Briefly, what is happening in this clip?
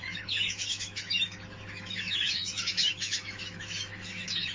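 A room full of budgerigars chattering and chirping continuously, many birds at once, over a steady low hum.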